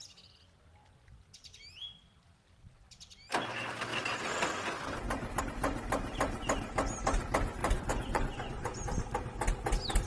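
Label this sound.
tractor engine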